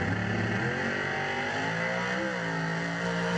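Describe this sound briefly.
Drag race car making a full-throttle pass down the strip.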